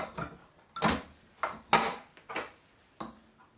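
Stainless-steel stand-mixer bowl and its beater attachment clanking and scraping as they are handled and fitted onto the mixer: about six separate metal knocks, the first a longer scrape.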